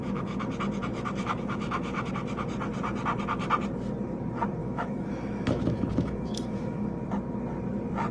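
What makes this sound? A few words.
paint pen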